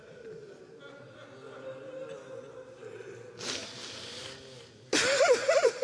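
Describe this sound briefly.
Men weeping aloud, rapid broken sobs that come in two bouts.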